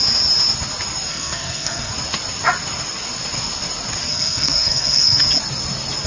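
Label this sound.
cricket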